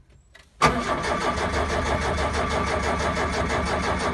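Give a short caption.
Electric starter cranking a Perkins diesel forklift engine in two long stretches, turning it over evenly without it firing. The engine won't start because air has got into the fuel line through a hose that has slipped loose.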